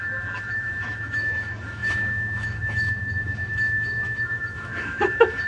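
Wind chime ringing: several clear tones hang on and overlap, renewed by light strikes, over a steady low rumble.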